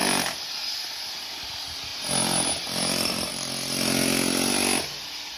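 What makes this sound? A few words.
rotary hammer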